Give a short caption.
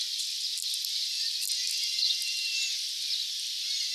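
Many sharp clicks and taps from a European greenfinch pecking at and cracking sunflower seeds on the feeder, over a steady high hiss.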